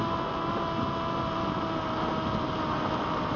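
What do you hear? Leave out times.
Electric motor and propeller of a C1 Chaser FPV flying wing in cruise, heard from the onboard camera.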